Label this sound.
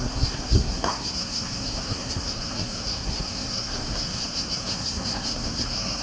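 cicada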